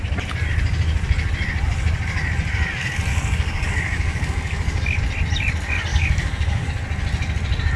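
Outdoor ambience of birds calling, with a run of four short calls about two-thirds of the way through, over a steady low rumble.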